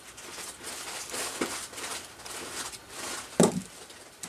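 A cat rummaging in cardboard boxes: crinkling, scraping and rustling of cardboard, with a couple of sharper scrapes.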